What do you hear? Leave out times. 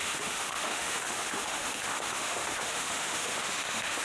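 A hailstorm with heavy rain pelting down: a dense, steady clatter of hailstones and rain hitting the ground.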